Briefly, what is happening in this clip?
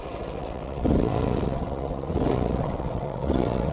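Honda XR190 motorcycle's single-cylinder engine running, its revs rising and falling again and again.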